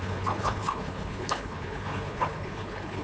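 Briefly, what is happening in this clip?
Scissors snipping into a small cardboard box, a series of short squeaky cuts and clicks of card.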